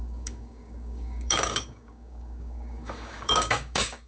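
A metal spoon and white ceramic bowls clinking and scraping as canned peas are spooned onto rice: a few separate clatters, one less than one and a half seconds in and several close together near the end.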